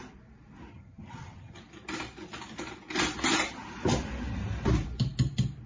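A metal fork whisking eggs and milk in a stainless steel pan, tapping quickly and evenly against the pan, starting near the end. Before that, a few scattered clinks and knocks.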